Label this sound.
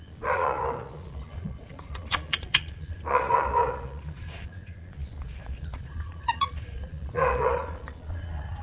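dog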